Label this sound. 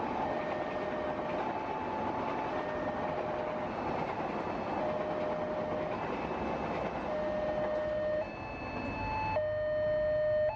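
siren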